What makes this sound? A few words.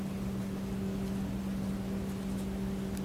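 room hum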